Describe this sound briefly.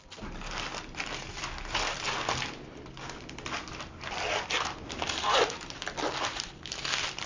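Clear plastic packaging crinkling as a strip of small sealed bags of diamond-painting drills is unrolled and spread out by hand.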